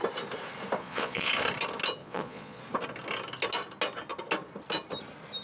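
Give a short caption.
Steel box-end wrench working the cutting-blade bolt on a John Deere LA100 mower deck: irregular metal clicks and short scrapes as the wrench is swung and reset on the bolt head.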